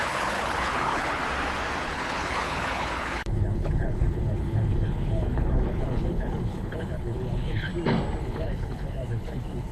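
Dashcam audio from inside a car: a steady hiss of rain and tyre spray on a wet road. About three and a half seconds in it cuts abruptly to a louder, lower rumble of engines in city traffic. A single sharp knock comes about seven and a half seconds in, near a scooter crash.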